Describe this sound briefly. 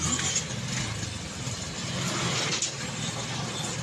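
Engine and road noise of a moving vehicle, heard from on board.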